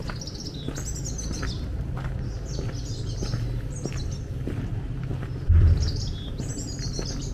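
Songbirds singing in short high phrases over a steady low background hum, with one sudden low thump a little after five seconds in.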